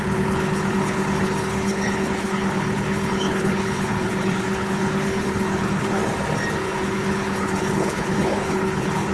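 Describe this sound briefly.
Mahindra 4500 tractor's 45-horsepower diesel engine running loud and steady while pulling a wheel hay rake, with an unchanging drone.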